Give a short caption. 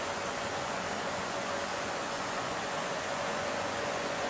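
Steady, even rushing noise like running water.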